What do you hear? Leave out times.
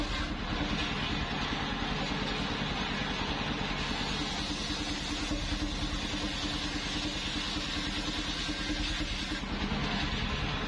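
Engine of a homemade mobile circular sawmill running steadily, driving its large circular blade as a plank is fed through lengthwise.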